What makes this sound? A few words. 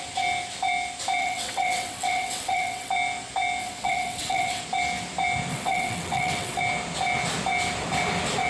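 level crossing bell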